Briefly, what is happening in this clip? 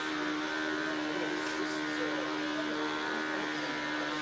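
A machine running with a steady, even, pitched hum.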